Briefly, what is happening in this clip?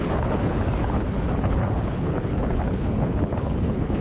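Steady wind noise buffeting the microphone of a camera on a motorcycle moving at road speed, an even rush with no breaks.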